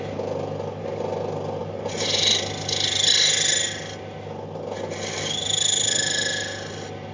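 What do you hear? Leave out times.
Small lathe running with a steady hum while a hand-held scraper blade shaves the spinning workpiece, curling off shavings.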